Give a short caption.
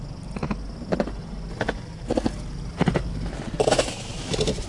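Car engine idling steadily.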